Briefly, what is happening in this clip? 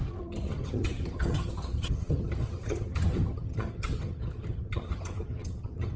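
Mealtime table sounds: a steady run of small clicks and taps as food, skewers and dishes are handled and eaten, over a low steady hum.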